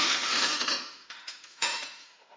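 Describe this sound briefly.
A steel pulling chain rattling and clanking as it is unhooked from the pulling bracket after the pull.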